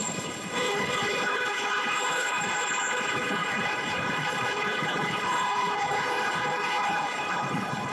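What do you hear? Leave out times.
Several car horns honking at once in a road tunnel, held for long stretches with short breaks, their different pitches overlapping, over the steady noise of slow traffic.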